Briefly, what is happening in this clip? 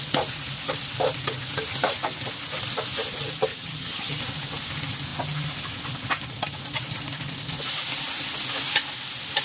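Stir-frying in a metal wok: a steady sizzle of frying greens and aromatics, with a spatula repeatedly scraping and clicking against the wok.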